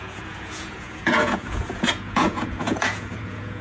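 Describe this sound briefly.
Plastic clips and panel of an Electrolux Pure D8.2 vacuum cleaner's top cover clicking and snapping as screwdriver tips pry it loose, with scattered taps of metal on plastic. The clicks come in irregular clusters with short pauses between.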